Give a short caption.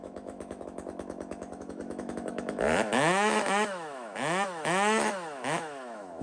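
Small gasoline chainsaw started with two short pulls.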